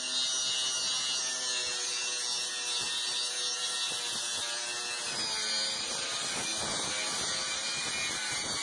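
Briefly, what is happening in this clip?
Electric angle grinder with a wire brush, running against the sheet steel of a car body panel to strip rust and paint. It makes a steady, loud scratching noise with a motor whine under it.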